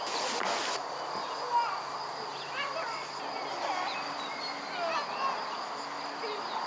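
Outdoor summer ambience: insects keep up a steady high-pitched chirring, with scattered short bird chirps over it. A single sharp click sounds a little over half a second in.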